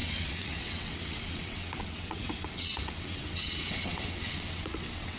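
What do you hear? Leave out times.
Freight cars of a Canadian Pacific manifest train (tank cars and covered hoppers) rolling past at steady speed.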